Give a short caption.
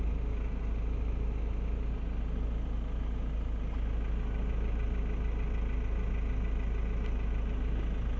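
A motorbike passing close by.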